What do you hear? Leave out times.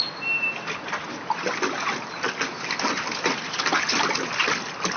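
Golden Retriever puppy splashing and pawing at shallow water in a plastic kiddie pool.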